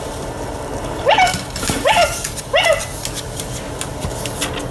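Indian ringneck parakeet giving three short calls that rise in pitch, about two-thirds of a second apart, with a few faint clicks between them.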